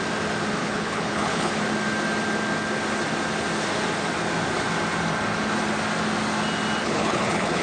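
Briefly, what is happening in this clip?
Claas Lexion 8800 combine harvester running steadily while harvesting wheat: a constant engine and threshing drone with a steady hum.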